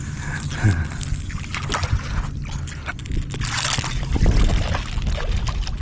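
A hooked trout splashing and thrashing at the water surface beside a kayak, loudest about three and a half seconds in, over a steady low rumble.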